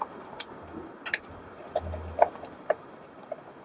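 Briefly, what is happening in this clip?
Phillips screwdriver unscrewing the fixing screws of a wall light-switch plate: a scatter of light, irregular clicks and ticks as the tip works in the screw heads.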